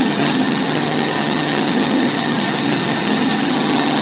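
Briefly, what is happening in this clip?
Light modified pulling tractor's supercharged engines running at a steady idle.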